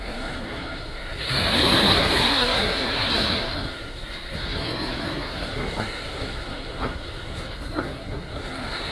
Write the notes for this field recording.
Sound of the waves, Small village, Small pier